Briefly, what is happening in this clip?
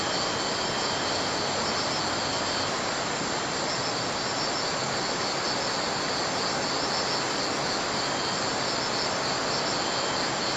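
Insects chirping in steady pulsing trills over an even background hiss.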